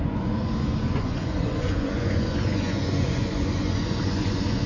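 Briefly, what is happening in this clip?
A heavy tow truck's engine idling steadily.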